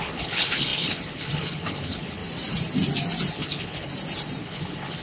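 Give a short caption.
Hot oil sizzling and crackling in a frying pan around pieces of marinated fish tikka, with light scrapes and taps of a metal spatula lifting the fish out.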